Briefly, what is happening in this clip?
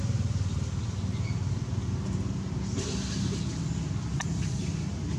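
A motor vehicle's engine running nearby.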